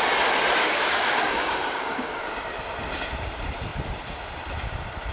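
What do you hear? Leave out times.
TEP70 diesel locomotive approaching at speed.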